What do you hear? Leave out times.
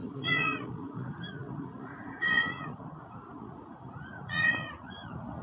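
Cat meowing.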